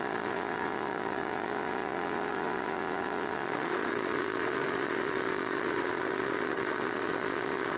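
Boat engine running steadily under way, its pitch dipping slightly about three and a half seconds in.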